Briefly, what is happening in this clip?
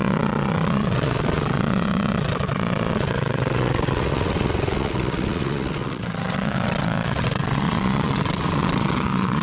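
Minibike's small engine running under way, its pitch rising and falling with the throttle.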